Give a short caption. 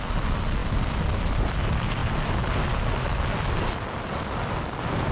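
Gale-force wind and hail battering a backpacking tent, heard from inside: a loud, steady rush.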